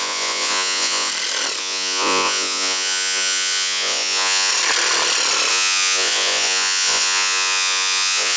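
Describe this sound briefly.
Handheld electric drill turning a paddle mixer through a stiff flour-and-egg dough mix, its motor whine rising and falling as the speed and load change.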